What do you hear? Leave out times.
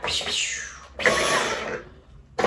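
Cordless stick vacuum cleaner running over carpet, heard in several short stretches that start and stop.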